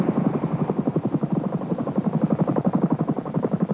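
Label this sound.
helicopter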